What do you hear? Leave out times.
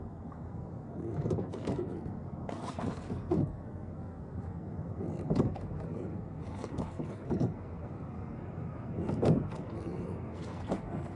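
Sculling oars working in the oarlocks of a sliding-seat rowboat under way.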